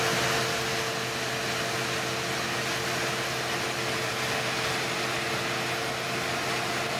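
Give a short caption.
CLAAS Lexion combine harvester running while cutting wheat and unloading grain, with a John Deere tractor running alongside: a steady machinery drone with a constant whine and low hum.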